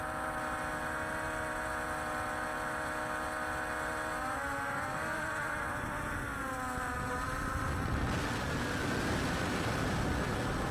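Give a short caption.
Multirotor camera drone's electric motors and propellers whining steadily while it hovers, recorded from the drone itself, with several close pitches drifting against each other.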